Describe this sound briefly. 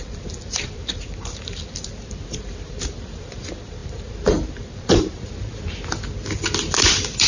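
Hands squeezing and stretching glossy slime.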